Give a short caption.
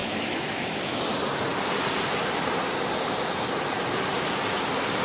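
Small waterfall pouring over boulders into a rock pool: a steady rush of falling water.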